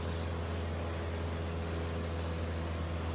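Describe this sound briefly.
Cessna 172's piston engine and propeller running with a steady low drone, its pitch holding constant.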